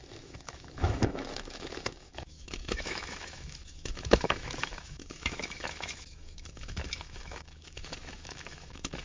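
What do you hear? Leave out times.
Dyed, reformed gym chalk being crushed by hand.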